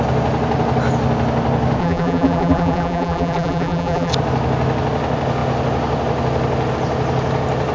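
A steady low mechanical hum with a faint click about four seconds in.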